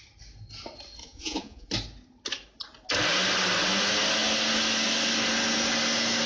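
A small electric chopper's plastic bowl and top are knocked and clicked into place. About two and a half seconds in, the motor starts and runs loud and steady with a constant hum, chopping bread slices into crumbs.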